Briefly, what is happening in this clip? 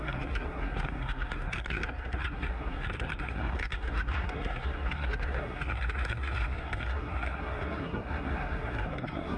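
Wind rumbling steadily on a bike-mounted GoPro's microphone while riding a road bike at speed, with a few brief clicks.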